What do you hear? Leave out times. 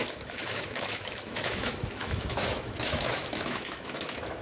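Clear plastic wrapping crinkling and crackling as it is pulled and torn off a toy's card packaging, a dense uneven run of sharp crackles.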